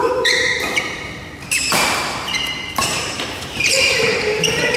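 Badminton rally: sharp racket strikes on the shuttlecock about once a second, with shoes squeaking on the court between hits.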